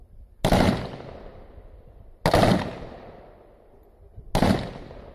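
Beryl 5.56 mm assault rifle fired three times in single, aimed shots about two seconds apart. Each shot is a sharp crack followed by a ringing tail that dies away over about a second.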